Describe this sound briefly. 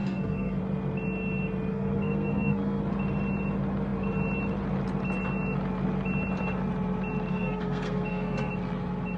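Kubota SVL75 compact track loader's diesel engine running steadily under load as it backs up towing a dead tractor.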